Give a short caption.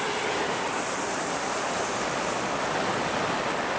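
Floodwater of a river swollen by typhoon rain rushing past, a steady, even noise of churning water.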